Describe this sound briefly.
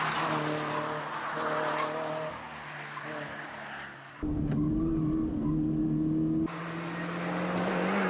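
Toyota GR86's flat-four engine breathing through a Fujitsubo A-RM single-exit exhaust, revved hard and shifted up and down through the gears while being driven fast. There is some tyre squeal in the corners. The sound cuts back and forth several times between roadside pass-bys and the louder, denser in-car recording.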